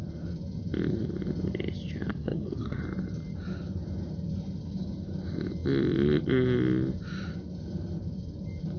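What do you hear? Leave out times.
A steady low rumbling hum.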